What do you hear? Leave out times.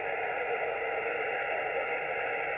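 Static hiss of an open HF single-sideband channel from a Yaesu transceiver's speaker, band noise with no station transmitting.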